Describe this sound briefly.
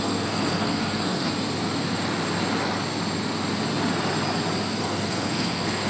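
Small hobby servo whirring in short spurts as it tilts the hexacopter's tail motor mount for yaw control, over a steady hiss with thin high-pitched tones.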